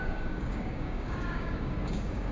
Beitou Station, Taipei - in the Station
Walking in the Station, Binaural recordings, Zoom H4n + Soundman OKM II
Taipei City, Taiwan, 6 February